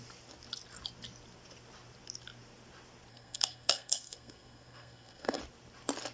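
A bite into a whole raw cucumber about three and a half seconds in, a quick cluster of crisp crunches, then crunchy chewing with two more sharp snaps near the end.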